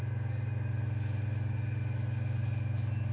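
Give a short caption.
Schindler elevator car travelling up.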